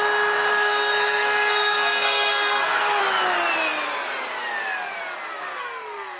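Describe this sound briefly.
Router with a roundover bit running at a steady high whine.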